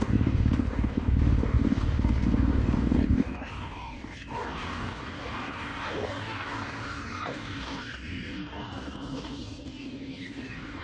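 Honda CRF250L's single-cylinder engine running loudly, dropping abruptly to a much quieter, steady running sound about three seconds in.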